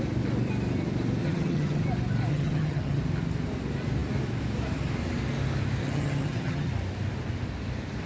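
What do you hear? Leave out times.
Road traffic: a motor vehicle's engine running past.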